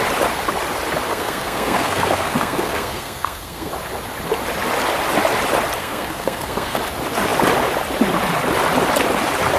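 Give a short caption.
Coloured pencil scratching on paper in repeated strokes.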